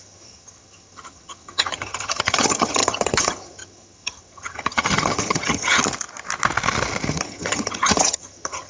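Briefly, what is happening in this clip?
Metal knife blade cutting and shaving a bar of dry painted soap: crisp crunching and crackling scrapes in irregular bursts.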